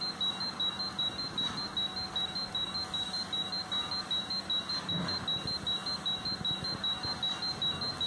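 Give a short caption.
Crowcon Gas-Pro portable gas detector's alarm sounder beeping rapidly and steadily at a high pitch: the alarm set off by the test gas during a bump test.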